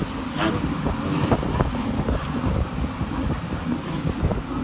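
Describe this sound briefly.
Wind buffeting the microphone with a low rumble and frequent thumps. Under it runs a faint, steady, low drone of a boat engine.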